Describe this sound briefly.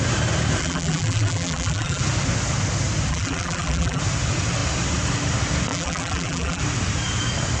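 Steady outdoor background rumble and hiss.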